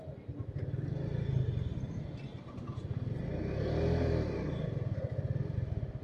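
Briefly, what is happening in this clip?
Small single-cylinder motorcycle engine (TVS Metro Plus commuter bike) running as it rides slowly through town traffic.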